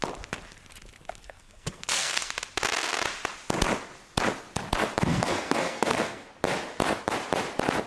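A 16-shot firework battery (cake) firing: after a few light pops, a quick run of launch shots and bursts begins about two seconds in, many trailing off into crackling, and it dies away near the end.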